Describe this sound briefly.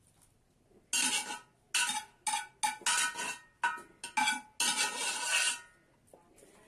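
Metal ladle clinking and scraping against metal cooking pots as cooked whole wheat is scooped out and transferred.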